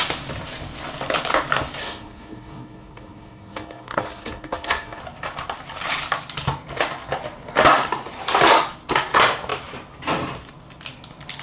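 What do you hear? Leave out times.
A sealed hockey trading-card box being torn open and its contents handled: irregular crinkling and ripping of wrapper and cardboard.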